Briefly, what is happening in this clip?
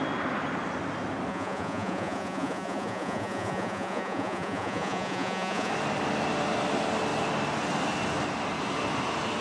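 Steady, loud rumble of vehicle engines and traffic.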